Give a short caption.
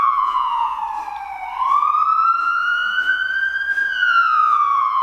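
Recorded ambulance siren playing from a laptop speaker.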